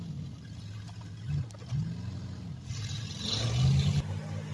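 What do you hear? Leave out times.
1990 Dodge W250 skidder truck's engine revving in a few short bursts.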